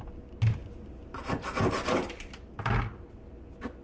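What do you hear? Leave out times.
Steel V-notch trowel scraping thinset mortar across a wall, spreading and combing it into ridges.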